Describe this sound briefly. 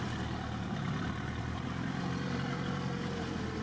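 Off-road vehicle engine running and revving up and down, with a few short high squeaks.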